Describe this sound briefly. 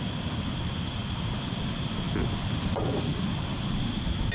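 Gas burner of a Trangia camp stove running with a steady low roar.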